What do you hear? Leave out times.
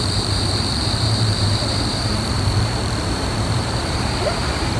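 Crickets trilling faintly and steadily in a high, even tone over a low rumble.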